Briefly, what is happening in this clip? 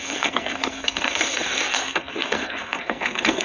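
Phone microphone rubbing and knocking against clothing as it is handled and carried: a run of scraping rustles broken by many sharp knocks.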